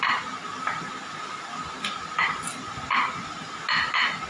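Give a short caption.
Samosa dough being rolled out with a wooden rolling pin on a marble board: a series of irregular sharp clicks and knocks as the pin and the bangles on the wrist strike the stone. A faint steady hum runs underneath.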